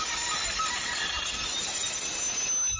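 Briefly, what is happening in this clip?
Recorded sound of a fork scratching a metal plate, played again and again.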